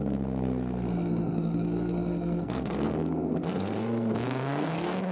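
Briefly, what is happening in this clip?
Audi 80 B3 coupe's 2.2-litre turbocharged five-cylinder engine heard at the tailpipe of its 2.5-inch exhaust.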